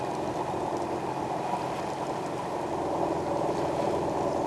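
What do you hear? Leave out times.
Boat motor running steadily as the boat moves over the water, with water washing along the hull.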